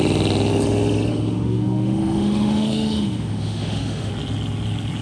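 Ford pickup truck's engine revving: its pitch climbs for about three seconds, then drops back. The truck has an exhaust leak.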